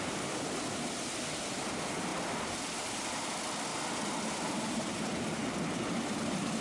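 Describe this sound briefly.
WashTec EasyWash rollover car wash running: its rotating brushes and water spray make a steady rushing noise.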